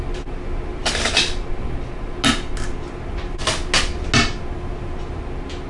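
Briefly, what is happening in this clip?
Go stones being played onto a board.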